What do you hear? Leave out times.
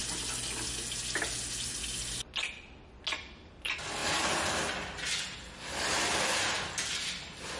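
Bathroom sink tap running steadily into the basin while teeth are brushed.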